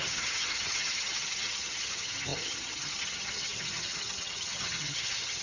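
Battered chicken pieces deep-frying in hot oil: a steady sizzle of oil bubbling around the pieces.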